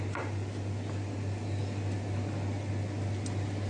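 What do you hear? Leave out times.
Knife chopping watermelon on a plastic cutting board.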